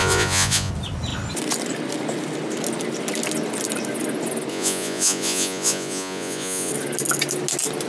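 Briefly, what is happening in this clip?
Chickens clucking.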